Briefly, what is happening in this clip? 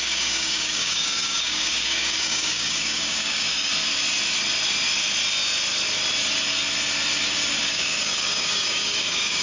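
Worx benchtop table saw running, its blade ripping through a hardwood board fed by a push stick. The sound is a steady, loud saw noise whose low note bends up and down as the blade takes the wood.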